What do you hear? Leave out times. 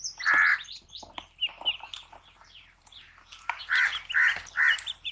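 Ducklings peeping, a string of short, separate calls with uneven gaps between them.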